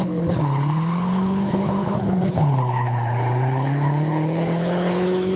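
Nissan 240SX with a turbocharged KA24DE four-cylinder engine accelerating away hard with tyres squealing. The engine note climbs, drops sharply about two and a half seconds in as it shifts up, then climbs again more slowly.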